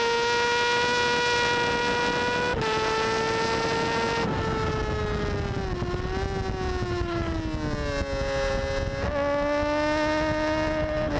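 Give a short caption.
Kawasaki ZX6R inline-four engine at high revs on track, heard from the bike's tail.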